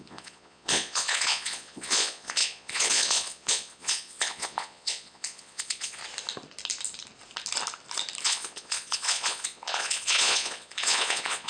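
The printed plastic wrapper of a Zuru 5 Surprise toy ball being peeled and torn off by hand: dense, irregular crinkling and crackling that starts about half a second in.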